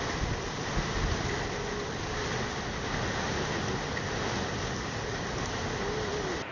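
Heavy rain pouring down on a flat concrete roof and paved ground, a dense steady hiss. Near the end the sound turns duller and a little quieter.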